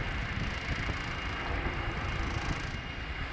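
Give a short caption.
Sport-fishing boat's engine running under way: a steady rumble with a faint whine over it.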